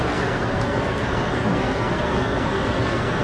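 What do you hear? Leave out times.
Steady rushing of river water below a dam, with a low hum underneath.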